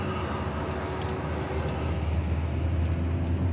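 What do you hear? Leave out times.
Steady engine hum and road noise of a moving car, heard from inside the cabin.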